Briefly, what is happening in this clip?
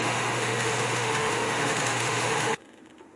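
Porter Cable 14-inch bandsaw running without a cut on its first test run after the riser block was fitted: a steady motor hum with the blade running through the bearing guides, running smoothly.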